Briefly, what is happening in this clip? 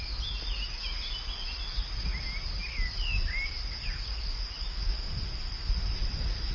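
Steady high-pitched insect chorus running without a break, over a low rumble that swells and fades.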